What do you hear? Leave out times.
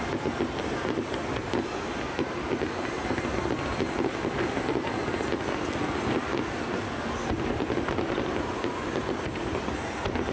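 Fireworks going off in a dense, continuous barrage, their bangs and crackles merging into a steady rumble at a distance.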